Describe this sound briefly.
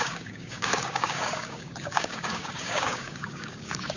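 Hands squeezing and crumbling lumps of wet, gritty sand-cement mix.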